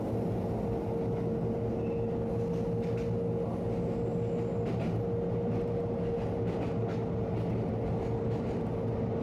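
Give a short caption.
Kobe Electric Railway electric train climbing a steep grade.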